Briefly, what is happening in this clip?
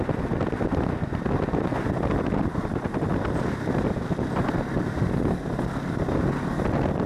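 Snowmobile riding along a snow trail: its engine and track run steadily under heavy wind buffeting on the microphone.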